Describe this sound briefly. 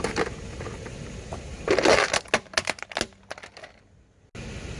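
A car tyre rolls over brittle objects and crushes them in several bursts of cracking and crunching, over a low engine rumble.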